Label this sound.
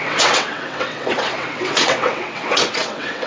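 footsteps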